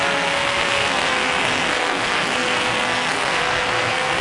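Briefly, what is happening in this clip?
Onboard audio from an FPV RC plane: a loud rush of wind noise and static over the whine of the electric motor and propeller.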